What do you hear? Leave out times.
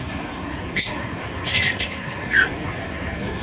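Lovebirds giving short, shrill chirping squawks as they feed.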